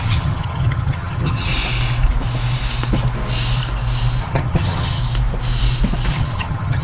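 Close-up chewing of a bite of sandwich: scattered small wet mouth clicks and smacks over a steady low hum.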